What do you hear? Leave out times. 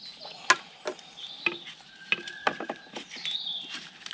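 Roots of a Japanese maple being cut and pulled apart by hand and with a small cutting tool, giving scattered sharp clicks and crackles. Small birds chirp throughout.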